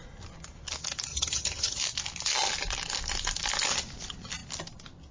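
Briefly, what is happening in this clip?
Foil wrapper of a Topps Finest baseball card pack being torn open and crinkled by hand.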